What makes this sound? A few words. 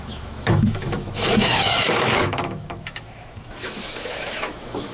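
cordless drill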